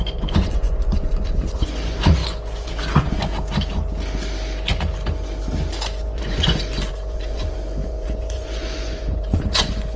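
Scattered light clicks and knocks of metal engine parts and tools being handled as the cylinder head of a Beta Rev3 250 four-stroke engine is worked loose and lifted off its head gasket, over a steady faint hum.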